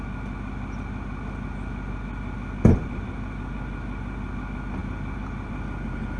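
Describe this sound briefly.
Truck engine idling.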